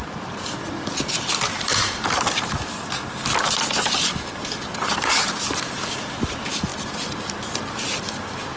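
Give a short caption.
Sheet of paper rustling as it is handled, in a few short bursts.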